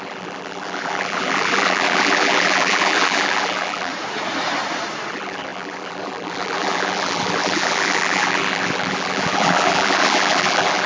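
Small sea waves breaking and washing up a sandy beach, the surf noise swelling and fading in slow surges.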